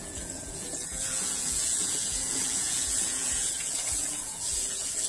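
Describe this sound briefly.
Kitchen tap running steadily into a sink while a whole fish is rinsed and rubbed clean under it by hand, the water splashing over the fish and hands.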